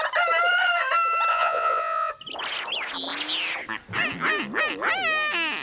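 A rooster-like cock-a-doodle-doo crow, one long high call held for about two seconds, followed by squawks and a fast wavering, warbling call near the end.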